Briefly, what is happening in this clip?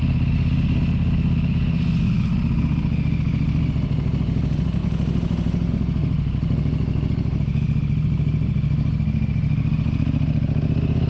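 An engine running steadily at low speed.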